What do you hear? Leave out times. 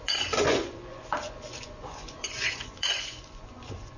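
A metal utensil scraping and clinking against a white ceramic bowl, stirring and mashing soft mashed potato in irregular strokes.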